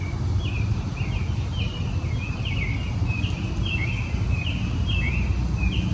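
A songbird singing a quick run of short, high, slurred notes, over a steady low background rumble.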